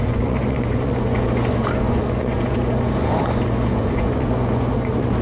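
A steady low hum, with one low thump just after the start and a few faint clicks and knocks.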